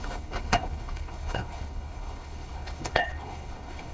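A metal slotted spoon clicking lightly against a glass bowl and a glass plate, three separate clicks, the last with a short glassy ring, over a low steady hum.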